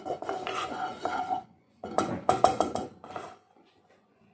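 A wooden spatula scrapes and knocks around a nonstick frying pan, spreading ghee. It comes in two spells of scraping and clatter and stops about three and a half seconds in.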